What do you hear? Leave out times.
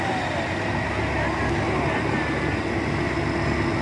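A tracked armoured vehicle's engine runs steadily with a deep low hum.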